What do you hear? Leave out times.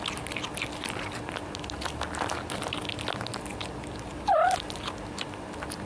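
Kittens crunching dry cat kibble, many quick crisp crunches and clicks.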